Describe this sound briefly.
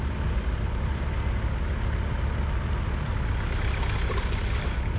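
1961 Massey Ferguson 65's 3.3-litre four-cylinder diesel engine running steadily, with a deep, even drone.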